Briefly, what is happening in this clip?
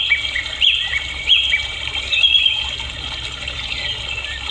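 Birds chirping.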